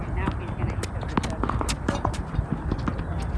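Tennis balls being struck by rackets and bouncing on a hard court during a short-range rally: a string of sharp pops and knocks at uneven intervals, the loudest a little under two seconds in.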